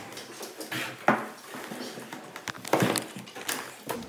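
A person crawling up a carpeted wooden staircase: scuffing and shuffling with several knocks against the steps, the sharpest about a second in and again about three seconds in.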